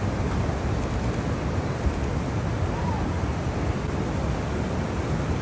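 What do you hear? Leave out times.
Whitewater of a steep boulder-strewn creek rushing steadily.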